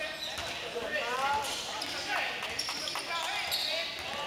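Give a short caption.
Basketball game in a large gym: a ball bouncing repeatedly on the hardwood court, with players' voices calling out, all echoing in the hall.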